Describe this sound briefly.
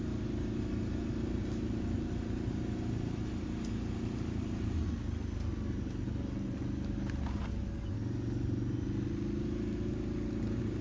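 ATV engine running steadily at low revs, a continuous rumble whose pitch shifts up and down a few times with the throttle.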